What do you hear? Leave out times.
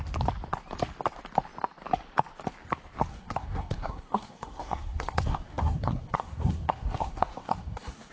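Horse hooves clip-clopping on a wet tarmac lane, a steady run of hoof strikes.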